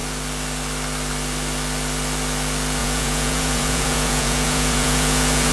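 Steady electrical mains hum with a buzz of low overtones over a hiss, slowly growing louder.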